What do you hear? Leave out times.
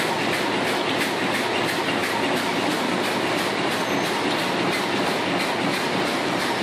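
HSLJ-450X2 high-speed bag-on-roll vegetable bag making machine running at production speed: a loud, steady, rapid mechanical clatter.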